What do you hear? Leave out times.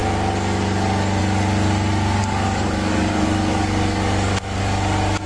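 Power generator engine running with a steady drone.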